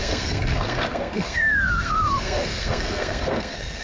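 Mountain bike riding down a technical trail: steady rattling and rumbling ride noise. About a second in, a brief thin squeal wavers and falls in pitch; it is the loudest sound.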